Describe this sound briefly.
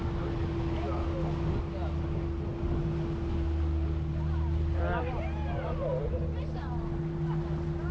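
Boat engine running steadily with a constant hum, under wind and water noise.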